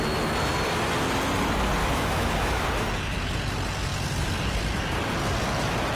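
An open jeep and an SUV speeding along a dirt track, their engines running hard with the noise of tyres on dirt and gravel, loud and steady.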